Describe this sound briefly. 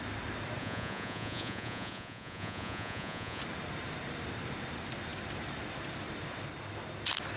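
Marmosets giving bouts of rapid, very high-pitched chirping calls, with several sharp clicks in between.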